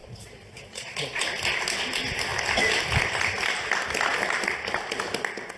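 Audience applause, starting about a second in and thinning out near the end.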